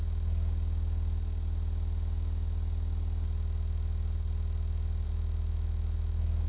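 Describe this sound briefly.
A pair of Audiomobile EVO 10-inch shallow-mount car subwoofers playing steady sine test tones at about 128 to 130 dB SPL inside a pickup cab.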